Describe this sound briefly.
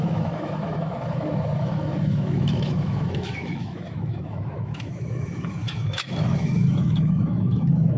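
Steady low hum of motor-vehicle engines, with a few light metallic clicks from brake-shoe springs and parts being handled.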